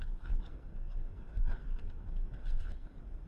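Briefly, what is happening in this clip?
Footsteps of mud-caked Converse canvas sneakers on a wet, muddy path.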